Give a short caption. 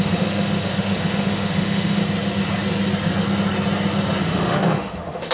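Horizontal metal-cutting bandsaw running steadily, its blade cutting through square metal tube.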